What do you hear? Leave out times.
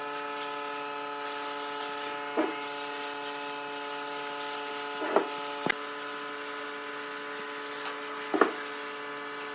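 Steel pipe clamps clanking and knocking as they are loosened and pulled off a glued-up block of pine beams.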